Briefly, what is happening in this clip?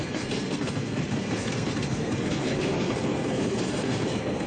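A train running along the rails, its wheels clacking over the rail joints.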